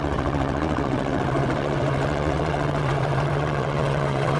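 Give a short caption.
Small two-bladed helicopter running loudly at close range as it lifts off from a helipad, its rotor and engine making a steady chopping noise with a strong low hum.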